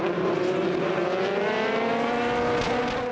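Prototype race cars accelerating hard through a corner, one engine's note rising steadily in pitch over the noise of the rest of the field, as the pack gets back up to speed at a restart after a safety car.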